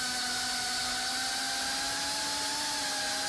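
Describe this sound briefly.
GEPRC Cinelog35 FPV drone's motors and propellers running in flight.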